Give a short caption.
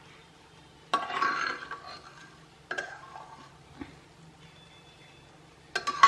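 Steel spoon clinking and scraping against an aluminium pressure cooker and a steel mixer-grinder jar as cooked porridge is scooped across: five or so separate knocks and scrapes.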